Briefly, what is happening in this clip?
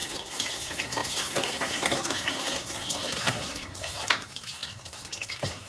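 Hands working the upper radiator hose off the radiator of a 1996 Mustang GT: irregular knocks and clatter of rubber, plastic and metal, over a steady noise that resembles coolant running out.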